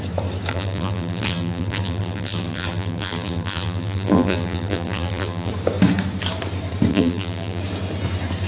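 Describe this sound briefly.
Close-miked eating sounds: chewing with sharp wet mouth clicks, while fingers mix rice and curry on the plate.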